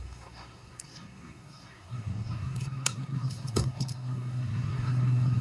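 A low, steady motor-like drone comes in about two seconds in and grows louder, with a few sharp small clicks around the middle.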